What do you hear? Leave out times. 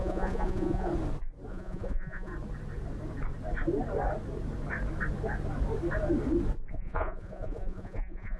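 Low, indistinct voices murmuring over a steady low hum in the soundtrack. The sound drops out briefly a few times.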